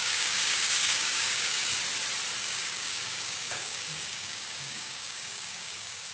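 Water poured into a pan of hot oil and well-roasted onion-and-spice masala, sizzling and hissing. The hiss is loudest about half a second in and dies down steadily as the water takes up the heat.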